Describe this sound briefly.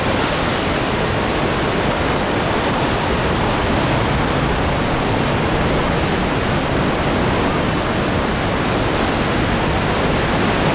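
Steady rushing noise of wind and ocean waves breaking on rocks, with no distinct single events.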